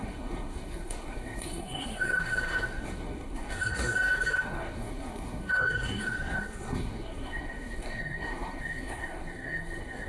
Longshan Temple Station, 萬華區 Taipei city - Enter the MRT station
Wanhua District, Taipei City, Taiwan, 3 November